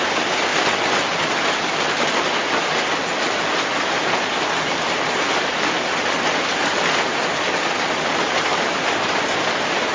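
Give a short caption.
Rain falling steadily, an even, dense patter of drops with nothing else heard.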